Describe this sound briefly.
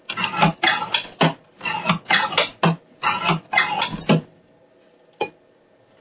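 A CPM 15V knife blade sawing through rope on a lever-arm cutting test rig: one long scraping stroke.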